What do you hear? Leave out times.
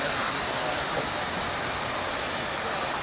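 BR Standard Class 5 4-6-0 steam locomotive No. 73129 letting off steam.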